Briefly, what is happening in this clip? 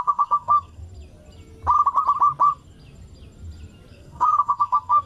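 Local zebra dove (perkutut) singing loudly.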